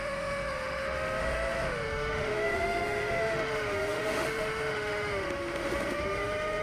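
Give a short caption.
A 4-inch FPV quadcopter's 1603 2800KV brushless motors and propellers whining in flight, several close pitches rising and falling together with the throttle, over a steady hiss.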